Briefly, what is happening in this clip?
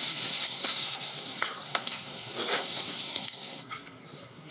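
Food sizzling in a hot pan, with a few brief louder scrapes or stirs.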